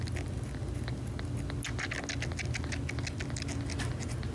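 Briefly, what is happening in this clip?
Kitten suckling formula from a small nursing bottle.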